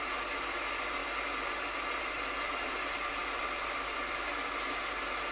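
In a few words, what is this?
lathe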